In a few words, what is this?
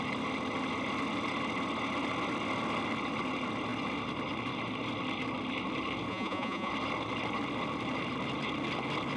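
dune buggy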